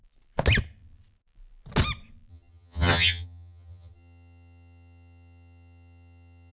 Sound effects > Human sounds and actions
FX Footsteps Giant Clown 01
Here comes the giant clown!
clown, foley, footsteps, shoes, squeak